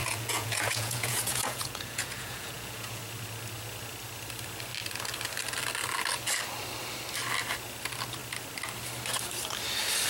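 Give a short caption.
Scissors trimming the edges of a paper picture card: scattered short snips and paper rustling.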